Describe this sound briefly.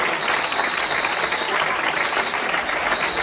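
Audience applauding, dense and steady clapping.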